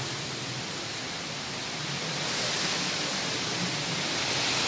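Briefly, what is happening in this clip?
Hurricane wind and heavy rain.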